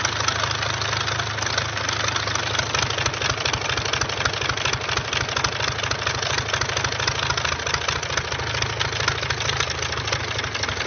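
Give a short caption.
Cold diesel engine, an inline multi-cylinder with its valve cover off and rocker gear exposed.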